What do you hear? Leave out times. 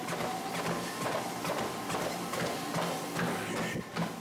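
Treadmill running, its motor whine creeping up in pitch as the speed is stepped up, with a steady rhythm of footfalls on the moving belt.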